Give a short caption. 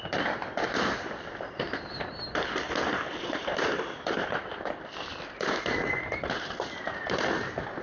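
Fireworks going off: a dense, continuous run of bangs and crackles.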